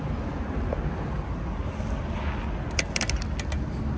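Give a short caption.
Wind rumble on the microphone and road noise from a bicycle ride.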